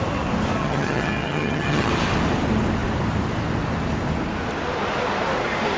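Steady wash of moving water with a low rumble underneath, as from boat traffic on the river, and wind noise on the microphone.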